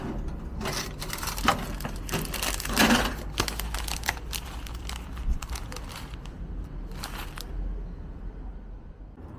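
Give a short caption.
Clicks and knocks from a snack vending machine dispensing.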